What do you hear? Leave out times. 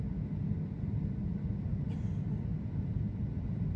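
Steady cabin noise of a Boeing 737-700 on final approach, heard from a window seat: the even, deep rush of its CFM56 turbofan engines and airflow over the wing with flaps extended.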